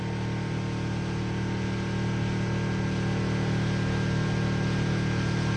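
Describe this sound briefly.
Motorboat running at speed: a steady engine drone under an even rush of wind and water spray.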